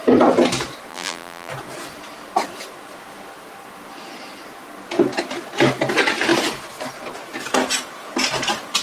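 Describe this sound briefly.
Hands unpacking a laptop box: a stiff cardboard box tray and inserts being handled, and a power adapter, cable and plug set down on a wooden tabletop. The result is irregular clicks, rubbing and knocks.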